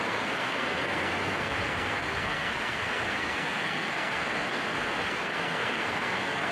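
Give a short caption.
Steady rushing noise of running water.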